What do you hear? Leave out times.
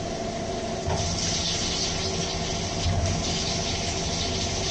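CNC vertical mill drilling through a block of aluminium with a large drill, under flood coolant.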